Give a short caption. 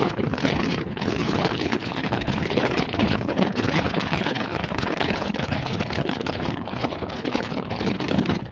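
Wind buffeting the microphone: a steady, loud rush with frequent gusty flutters.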